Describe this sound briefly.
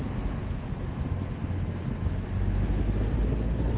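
Convertible car driving with its top down through a road tunnel: steady engine and tyre rumble with wind on the microphone.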